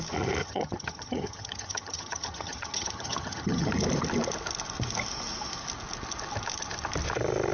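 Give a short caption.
Water and bubble noise around a camera under water, with a steady fine crackle. A few louder swells of bubbling come through.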